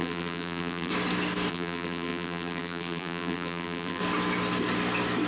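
Steady trickling of aquarium water under a low electrical hum, with faint scattered ticks.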